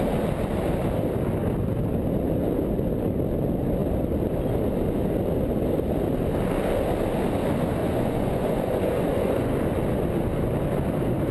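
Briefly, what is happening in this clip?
Steady, loud wind buffeting on the microphone of a camera mounted on a hang glider's wing in flight, with no engine or voices.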